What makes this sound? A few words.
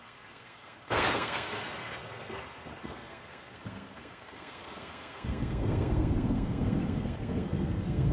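thunderstorm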